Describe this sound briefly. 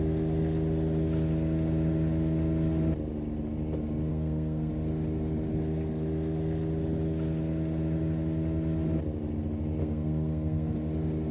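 Outboard boat motor running at a steady speed, a constant engine hum.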